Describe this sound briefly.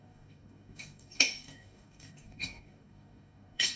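Knife and fork cutting into a crisp pastry parcel, clinking and scraping on the plate in a handful of short, sharp strokes.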